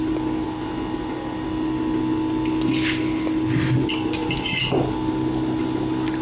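Metal pizza server scraping and clinking faintly against a glass pie dish and glass bowl as a pizza slice is cut and lifted out. A few short scrapes and clicks come about two and a half to four and a half seconds in, over a faint steady hum.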